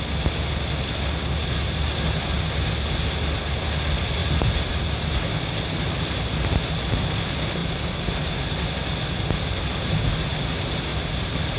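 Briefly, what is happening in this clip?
Steady car-interior driving noise in heavy rain: a low engine and road rumble, with water on the windscreen as the wipers sweep. A few sharp clicks come through.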